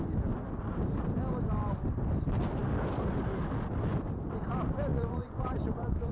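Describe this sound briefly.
Wind buffeting the microphone, loud and constant, over the steady rush of motorway traffic passing below.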